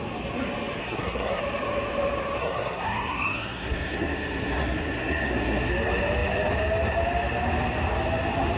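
Yokohama Municipal Subway 3000R-series train with a Mitsubishi IGBT-VVVF inverter pulling away from the platform. About two and a half seconds in, the inverter whine sweeps up sharply in pitch. The motor tones then climb steadily as the train gathers speed, and the wheel rumble grows louder.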